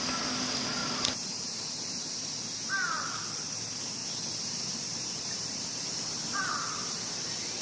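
A crow cawing twice, a few seconds apart, over a steady high hiss, with a short click about a second in.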